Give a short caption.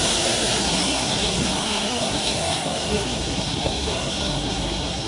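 Stanier Mogul 2-6-0 steam locomotive moving slowly past at close range: a steady hiss of steam over the rumble of the engine, growing gradually fainter.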